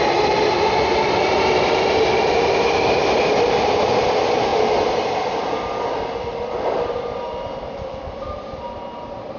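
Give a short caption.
Hankyu electric commuter train accelerating away, its motor whine climbing slowly in pitch over the rumble of the wheels on the rails.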